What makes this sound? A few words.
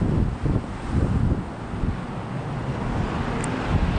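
wind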